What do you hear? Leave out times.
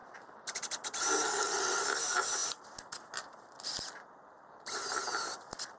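Cordless drill boring holes into a wooden block.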